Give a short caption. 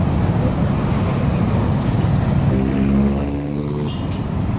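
Busy road traffic: a steady wash of cars and motorbikes passing.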